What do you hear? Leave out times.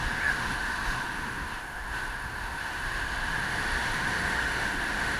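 Snowboard sliding fast down a packed, groomed slope: a steady scraping hiss of the board on snow mixed with wind noise on the microphone.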